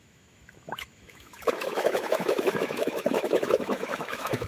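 Water sloshing and splashing in a plastic basin as a hand swishes a muddy toy bus through it to wash it. It starts about one and a half seconds in and runs for about three seconds.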